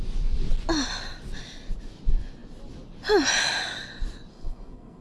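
A woman's breathy non-verbal sighs: two short exhales with falling pitch, about half a second in and again past two and a half seconds in, over soft rustling and low thumps, as of someone settling into a seat.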